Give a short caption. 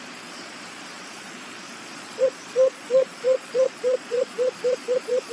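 A white-eared brown dove (alimokon) calling: a series of about fourteen coos, the first loud.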